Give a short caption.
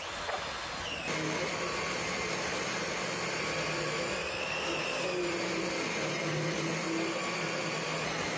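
A 10-inch jobsite table saw ripping a long pine board lengthwise.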